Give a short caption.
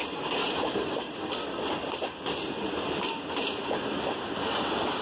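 Pakistan Railways Green Line Express passenger coaches rolling past, their wheels clattering over the rail joints in a steady run of clicks and knocks over the running noise.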